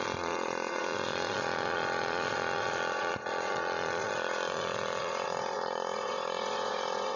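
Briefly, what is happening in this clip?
UM328 two-stroke brush cutter engine running steadily under load, its 2.4 mm nylon line spinning and cutting grass down to the soil.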